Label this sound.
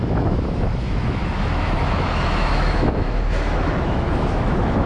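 scooter ride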